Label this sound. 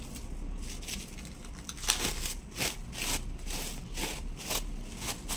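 plastic wrap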